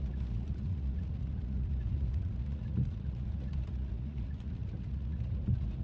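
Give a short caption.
Rain hitting a moving car's windshield and body, heard from inside the cabin as scattered irregular ticks over the steady low rumble of the car driving.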